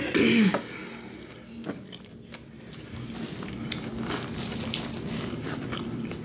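Close-miked chewing of a shrimp taco: wet mouth sounds and small clicks, with a louder burst in the first second.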